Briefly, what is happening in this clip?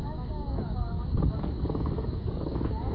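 Busy sidewalk sound: indistinct voices of people talking close by over a steady low rumble, with a few sharp clicks.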